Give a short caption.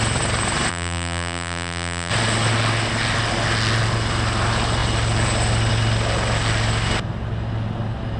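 Helicopter running, with a steady, pulsing low rotor drone.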